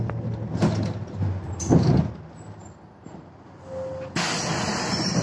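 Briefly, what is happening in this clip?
Inside an Ikarus 280 bus: knocks and rattles of the moving bus.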